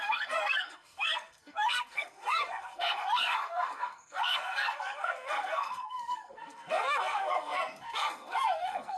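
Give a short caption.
Several miniature schnauzers yipping, whining and barking in excited greeting, a string of short high cries that rise and fall in pitch.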